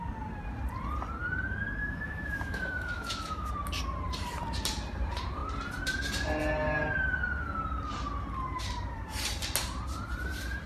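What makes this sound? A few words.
siren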